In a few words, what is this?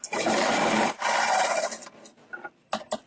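sewing machine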